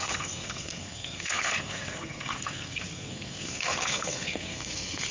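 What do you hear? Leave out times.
Iron chain clinking and water splashing and trickling as the chain is lowered into and worked around in a small pond hole, in irregular small bursts.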